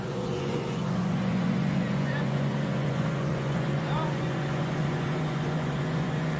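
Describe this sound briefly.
Turbocharged 6.0-litre LS V8 in a 1995 GMC K2500 pulling hard under acceleration, heard from inside the cab.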